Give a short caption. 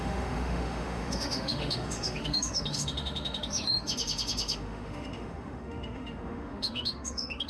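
European goldfinches singing.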